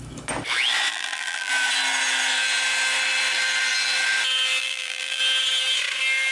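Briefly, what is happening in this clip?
A power tool cutting or shaping wood in two loud runs.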